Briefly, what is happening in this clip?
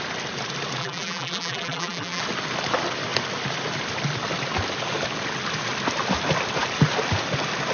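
Spring water pouring steadily from bamboo pipes into a shallow pool, with splashing from a person swimming in it.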